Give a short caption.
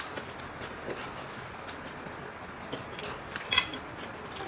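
Chopsticks clicking against porcelain plates and a dish. The clicks are sharp and scattered.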